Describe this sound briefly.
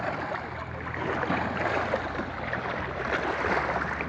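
Shallow seawater sloshing and lapping at the water's edge.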